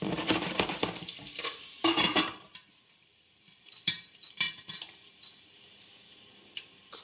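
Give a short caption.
Dried popcorn kernels dropping into an empty stainless steel pot, clicking and rattling against the metal with clinks of metal on metal.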